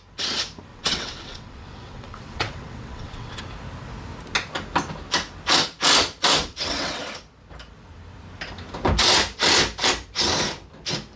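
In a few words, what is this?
hand tools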